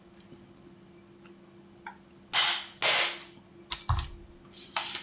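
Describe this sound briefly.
Metal hand tools being handled on a workbench.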